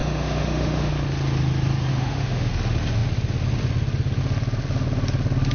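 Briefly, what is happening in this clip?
Quad bike (ATV) engine running steadily under way, its pitch rising and falling with the throttle.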